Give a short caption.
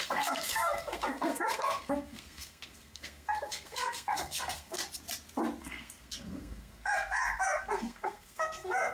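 Litter of 24-day-old beagle puppies crying in many short, high-pitched yelps and whines, several at once.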